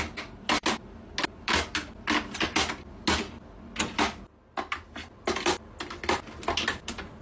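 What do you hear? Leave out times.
Skincare bottles being set down one after another in a clear acrylic organizer.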